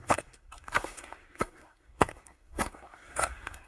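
Footsteps crunching on snow-covered lake ice at an even walking pace, about one step every 0.6 seconds.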